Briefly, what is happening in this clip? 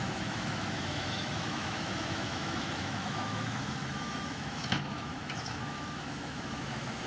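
Diesel dump truck engines running steadily while a truck tips a load of soil.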